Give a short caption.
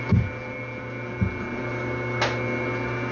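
Electric dough mixer running steadily with a steady hum, the bowl not yet loaded with flour.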